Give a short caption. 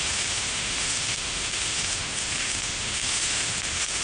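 Goat meat frying on a hot stone.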